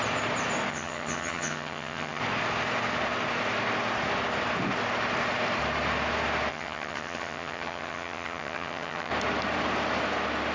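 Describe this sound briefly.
Terraplane TD38 compact tractor's diesel engine running as it drives along a dirt driveway, growing a little louder as it approaches.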